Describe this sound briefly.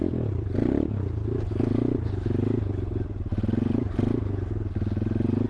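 2019 Thumpstar 140cc pit bike's single-cylinder four-stroke engine revving hard through a long wheelie, the pitch rising and falling as the throttle is worked.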